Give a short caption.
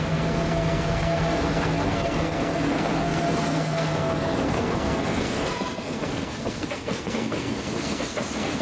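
Freight train passing close by: the diesel locomotive's steady engine hum.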